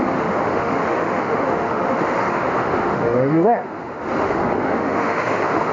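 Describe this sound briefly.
Ocean surf breaking and washing over a rocky shoreline, with wind buffeting the microphone.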